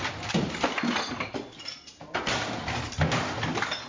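Things being smashed on a desk: a rapid run of crashes, clatters and breaking glass with clinking debris.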